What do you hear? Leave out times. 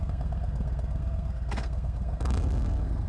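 Harley-Davidson Road Glide Special's Milwaukee-Eight 114 V-twin running with a steady low rumble.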